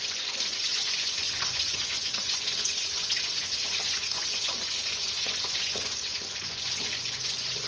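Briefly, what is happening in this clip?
Sun-dried red tilapia deep-frying in a wok of hot oil.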